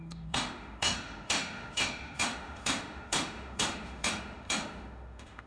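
Steady hammering, about ten sharp blows at roughly two a second, each with a short ringing tail, stopping about four and a half seconds in.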